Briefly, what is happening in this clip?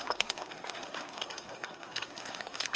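Wood fire burning in a fireplace.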